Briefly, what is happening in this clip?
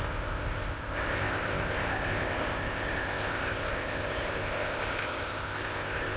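Kawasaki KLR 650's single-cylinder engine running steadily while riding, over a low wind rumble on the microphone.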